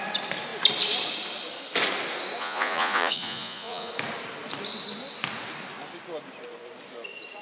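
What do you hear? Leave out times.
Live basketball game sound: a basketball dribbled and bouncing on a hardwood court, with short high squeaks of sneakers on the floor scattered through.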